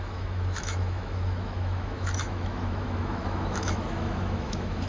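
Steady low rumble of an approaching MBTA commuter rail train, with short sharp high ticks about every second and a half.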